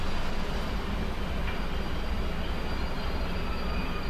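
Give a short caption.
SBB Re 4/4 II electric locomotive hauling a passenger train slowly into a station: a steady rumble of the locomotive and coaches on the track.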